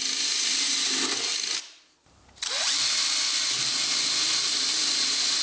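Cordless drill boring through a plastic battery box. It runs steadily, stops about one and a half seconds in, then spins up again for the second of two holes.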